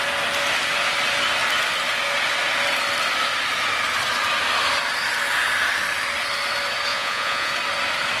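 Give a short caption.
HO scale model double-stack train rolling past on the layout track: a steady rattling and clicking of its cars' small wheels over the rails, over an even hiss.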